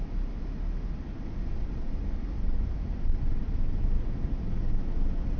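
Steady low rumble of a car's engine and road noise as it drives in town traffic, heard from inside the cabin through a dash cam's microphone.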